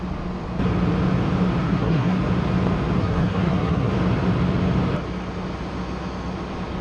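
Steady rumble of idling vehicle engines with a constant low hum. It steps up louder about half a second in and drops back about four and a half seconds in.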